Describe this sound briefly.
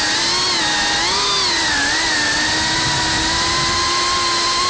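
GEPRC Cinelog 35 cinewhoop's brushless motors and propellers whining loudly.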